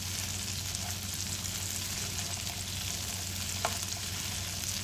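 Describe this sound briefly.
Boiled black chickpeas (kala chana) sizzling as they fry in hot oil in a non-stick frying pan, a steady hiss throughout. A few short clicks of the spatula against the pan as they are stirred.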